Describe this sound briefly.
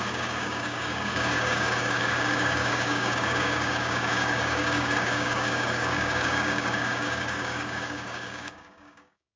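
Cordless drill motor running steadily for a long stretch, first spinning a small screw so its head can be filed down.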